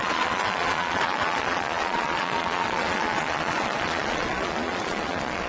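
Arena audience applauding, the clapping gradually dying down.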